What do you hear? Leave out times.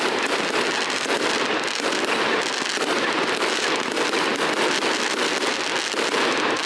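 Fireworks display: aerial shells bursting in a dense, unbroken barrage of rapid overlapping bangs.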